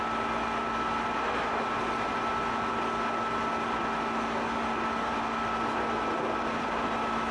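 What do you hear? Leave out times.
Onboard running noise of a JR 205 series 600-subseries electric multiple unit: a steady rumble with a constant high whine and a lower hum.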